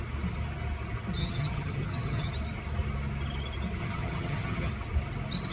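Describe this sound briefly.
Steady low outdoor rumble, with small birds chirping faintly.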